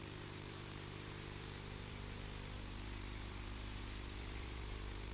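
A faint, steady low hum made of several even tones, under a constant hiss.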